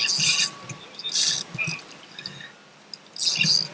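Water splashing and slapping against the hull of a small boat in irregular bursts.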